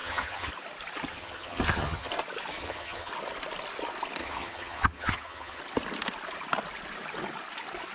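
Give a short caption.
Water trickling and running through a beaver dam that is being broken open, with scattered knocks and splashes as sticks and mud are pulled out.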